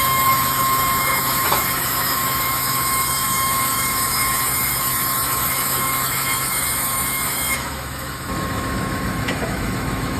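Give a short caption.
Stenner ST130 band resaw running and ripping timber into tapered firring strips with a jig: a steady machine noise with a faint high whine.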